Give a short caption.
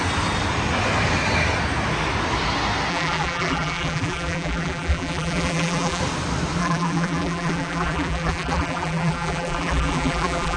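Steady road traffic from many cars: engines humming and tyres on the road, swelling and easing as vehicles pass, with no break.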